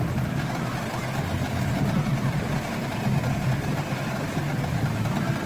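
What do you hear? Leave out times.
Steady, dense din of a pachinko hall: many machines running and steel balls clattering together, with no pauses.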